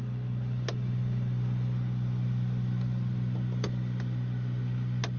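1996 GMC Yukon's 5.7L Vortec V8 idling steadily, heard from inside the cab, with a few light clicks.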